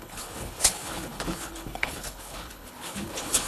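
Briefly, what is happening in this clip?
A wooden panel of boards nailed together knocks and scrapes against the timber framing as it is hauled in by hand.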